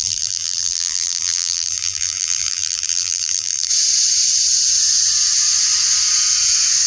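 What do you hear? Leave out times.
Steady high-pitched dusk insect chorus in a eucalypt forest.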